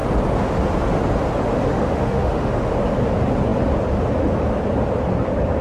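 A steady low rumbling noise with no distinct events, its weight in the low and middle range.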